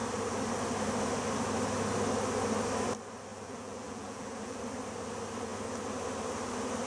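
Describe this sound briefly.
Loud, steady buzzing of a large cloud of honey bees flying around and crowding onto a colander of wax to feed.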